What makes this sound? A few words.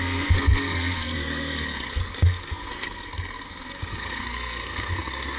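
dirt bike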